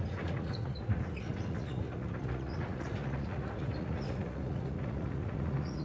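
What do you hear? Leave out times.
Chalkboard being wiped with a blackboard eraser.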